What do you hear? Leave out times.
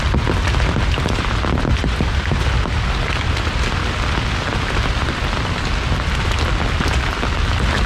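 Rain falling on an umbrella overhead: a steady hiss of rain with many sharper single drops striking throughout.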